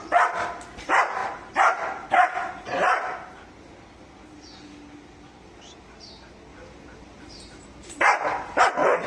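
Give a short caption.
German shepherd barking aggressively while guarding. It gives a fast string of about ten loud barks.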